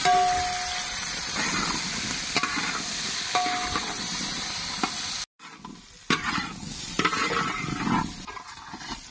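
Crabs frying in hot sunflower oil in a pan: a steady loud sizzle, with a metal ladle stirring, clicking and briefly ringing against the pan. About halfway through, the sound breaks off for a moment and resumes quieter, with more scraping and clicks.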